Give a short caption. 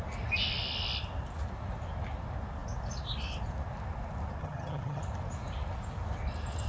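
A small songbird gives a few short calls.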